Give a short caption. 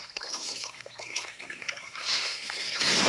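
Tambaqui feeding at the surface of a fish pond, making a low crackle of small splashes and water slaps.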